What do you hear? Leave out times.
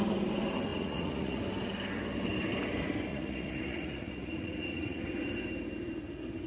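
Helicopter passing overhead, its engine and rotor sound falling in pitch as it goes by.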